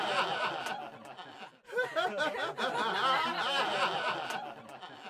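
Several people laughing and chattering excitedly, dropping off briefly about one and a half seconds in, then cutting off suddenly near the end.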